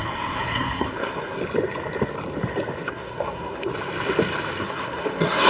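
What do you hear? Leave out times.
A humpback whale blowing at the surface.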